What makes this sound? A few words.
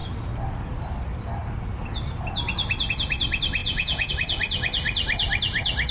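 bird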